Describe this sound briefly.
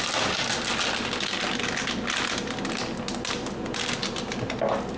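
A plastic bag of frozen mixed vegetables being handled, with irregular crinkling and sharp clicks and rustles.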